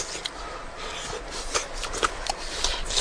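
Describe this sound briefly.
Close, irregular clicks, crackles and rustles of grilled fish being picked apart by hand and eaten, with chewing and lip smacks.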